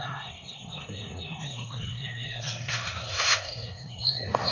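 Chickens clucking in the background, a fast run of short repeated calls over a steady low hum, with a couple of brief scraping noises about three seconds in.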